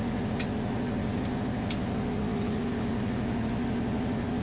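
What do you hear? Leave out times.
A steady machine hum runs throughout.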